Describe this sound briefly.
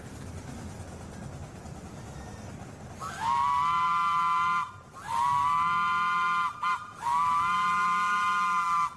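Chime train whistle, a chord of several tones, blown in three blasts.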